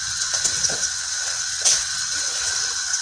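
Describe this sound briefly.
Egg-battered fish pieces frying in plenty of vegetable oil in a pan.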